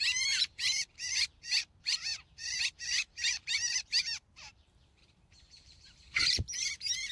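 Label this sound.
blackbird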